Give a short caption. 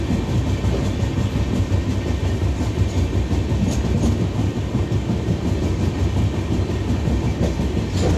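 Passenger train running along the track, heard from inside the coach.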